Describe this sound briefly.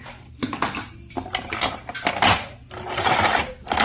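Die-cast toy truck and trailer handled in a hard plastic tub: sharp clicks and clacks as it is set down, and a rattle as its wheels are pushed across the plastic.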